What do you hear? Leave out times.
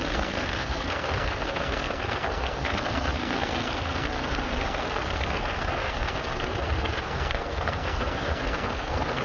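Steady wind rush buffeting the microphone on a moving vehicle at highway speed, over road and engine noise.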